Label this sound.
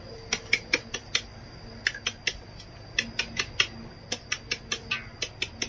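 knife cutting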